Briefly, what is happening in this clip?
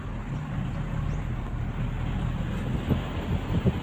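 Steady road and engine noise heard from inside a moving car's cabin.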